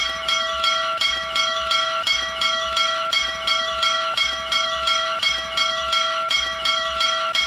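Brass bell struck over and over by its clapper, pulled on a rope, about two or three strikes a second, so the ringing never dies away between strokes.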